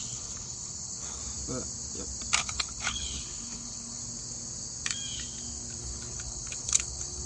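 A steady, high-pitched insect chorus, with a few sharp clicks and knocks as a scoped rifle and its magazine are handled on a table. The loudest click comes about six and a half seconds in.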